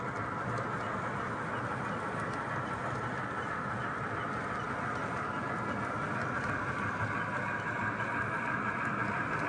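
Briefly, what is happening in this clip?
Model freight train rolling along the layout track: a steady whirring rumble of motors and wheels.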